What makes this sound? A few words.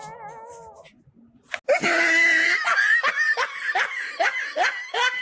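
laughter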